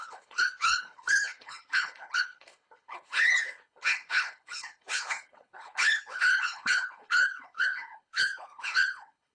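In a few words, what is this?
puppy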